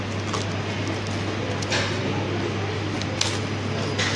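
Clear plastic shrink wrap on a smartphone box crinkling and tearing in a few short bursts as it is peeled off, over a steady low hum.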